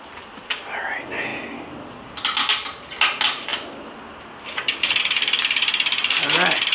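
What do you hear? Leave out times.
Ratchet wrench tightening the rear axle nuts of a single-speed dirt jump bike: two long runs of rapid ratchet clicking, with a few sharp metal knocks in between.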